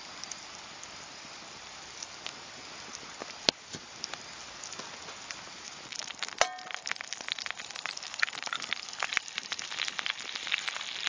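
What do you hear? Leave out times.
Food frying in a cast-iron skillet and on a grill rack over a wood fire.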